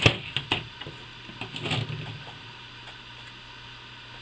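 Plastic and metal air-rifle parts handled on a tabletop: a few sharp clicks and knocks in the first second, a softer rustle and clatter about two seconds in, then only a steady low hum.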